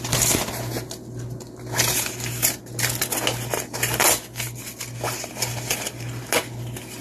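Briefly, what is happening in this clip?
Thin plastic packaging crinkling and rustling as it is handled and pulled off a pillow, with a few sharp crackles. A steady low hum runs underneath.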